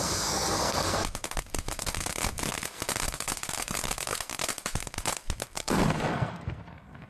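Funke Mixed Flowers P1 report cracker going off. Its fountain preburner hisses for about a second and a half, then crackles densely for about five seconds, and the loudest bang comes just after five and a half seconds in.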